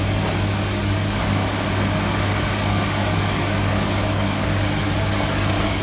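Steady low hum with a constant deep tone over a faint even hiss, from a machine or electrical appliance running.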